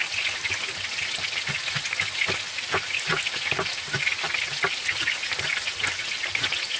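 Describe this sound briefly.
Chef's knife chopping a shallot on a plastic cutting board, sharp taps in quick irregular runs, over steady sizzling of tofu frying in oil.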